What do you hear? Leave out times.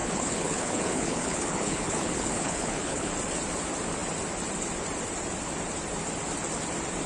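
Heavy rain pouring steadily, an even hiss with no let-up.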